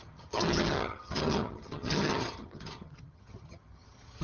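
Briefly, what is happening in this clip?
Scattered metal clanks and knocks.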